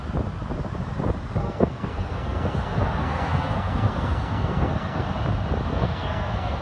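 Steady jet roar of an Airbus A321 airliner on final approach and landing, mixed with road traffic and wind on the microphone.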